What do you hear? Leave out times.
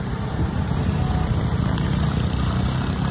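A car driving on a wet road, heard from inside the cabin: a steady rush of tyre, wind and engine noise.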